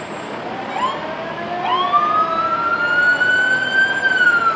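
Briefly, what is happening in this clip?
Parading fire trucks sounding their sirens, wailing up and down in pitch.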